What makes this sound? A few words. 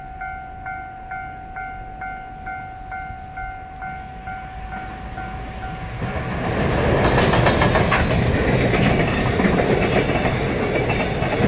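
freight train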